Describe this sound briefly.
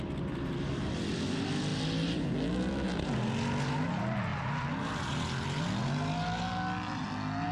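Drift cars' engines revving up and falling back over and over, several at once and overlapping, with a steady hiss over the top.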